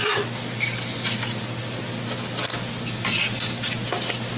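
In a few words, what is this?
plywood parts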